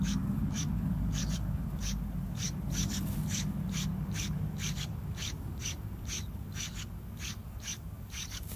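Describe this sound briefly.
Yellow-vented bulbul nestlings begging.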